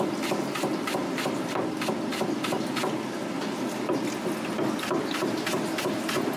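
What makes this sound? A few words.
knife chopping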